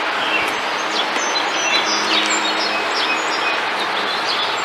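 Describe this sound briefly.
Steady outdoor background hiss with faint, scattered bird chirps.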